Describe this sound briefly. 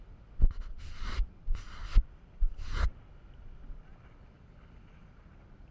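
Three short bursts of rubbing, scraping noise from a hand handling the waterproof action camera, the loudest sounds here, over a faint low rumble.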